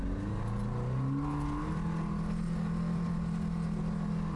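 Lada Niva's reworked 1.9-litre, 120 hp engine, heard from inside the cabin, pulling up a hill in low-range second gear. The revs rise over the first second or so, then hold steady under load.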